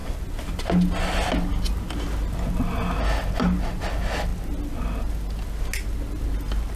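A few sharp knocks and clicks, about four, as a plate of sandwiches and ridged potato chips is handled and shifted on the table, with a faint rustle between the knocks.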